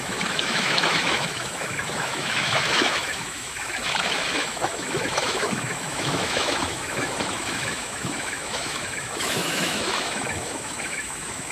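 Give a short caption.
Water sloshing and splashing around a swimming Asian elephant.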